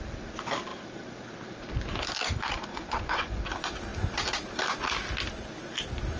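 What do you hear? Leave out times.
Scattered light clicks and taps.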